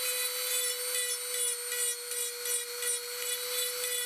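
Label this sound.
rotary tool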